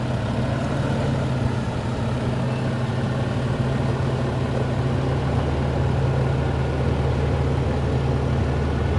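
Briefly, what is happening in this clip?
Cummins six-cylinder diesel engine of a 1998 International 2554 dump truck idling steadily.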